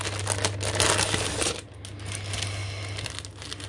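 Wrapping and packaging crinkling and rustling as it is unwrapped by hand, busiest in the first two seconds, then softer.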